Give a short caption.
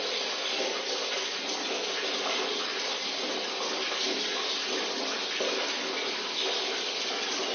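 Water running steadily from a tap, a constant hiss throughout.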